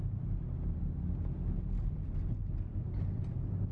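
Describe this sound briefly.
Steady low rumble of a moving car heard from inside the cabin: engine and road noise while driving.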